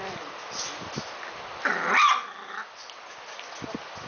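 3½-week-old puppies play-fighting, with small growls and whines, and one loud, sharp yelp-bark about two seconds in.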